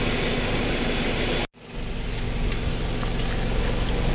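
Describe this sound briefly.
Car engine idling steadily, with a few faint clicks.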